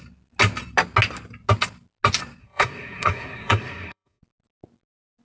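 A billhook blade chopping at a wooden pole: a dozen or so sharp, uneven strikes, about two or three a second, that stop abruptly about four seconds in.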